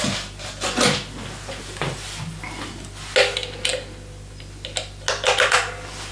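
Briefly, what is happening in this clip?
Scattered light clicks and knocks from an electric guitar being picked up and readied.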